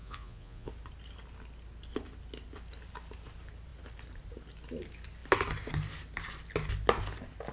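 A person chewing a mouthful of Salisbury steak, with soft wet mouth sounds and scattered small clicks as a metal fork works in a plastic TV-dinner tray. There are a couple of louder moments about two-thirds of the way through.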